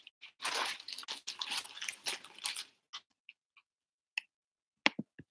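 Close rustling and crackling handling noise, like sleeves and hair brushing near the microphone, for about two seconds. Then a few light clicks and a quick run of sharp taps near the end, the loudest sound.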